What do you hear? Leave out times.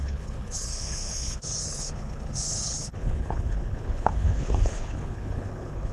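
Aerosol spray paint can hissing in a run of short sprays and a few longer ones.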